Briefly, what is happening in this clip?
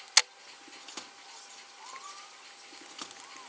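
A few sharp clicks and taps from hands handling a wood root lamp while its power cord and base are fitted.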